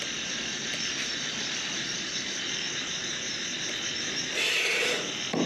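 Steady chirring of crickets and other night insects. About four and a half seconds in comes a short, loud, noisy rush, followed by a single sharp knock as a knife point is driven into a wooden ledge.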